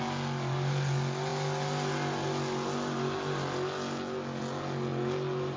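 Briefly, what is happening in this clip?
Mega mud truck's engine held at high, steady revs as the truck plows through mud, over a broad rushing noise.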